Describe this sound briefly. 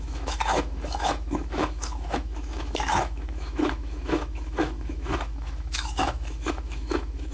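A person biting and chewing crunchy chunks of refrozen blended humidifier frost from a freezer: a dense run of sharp icy crunches.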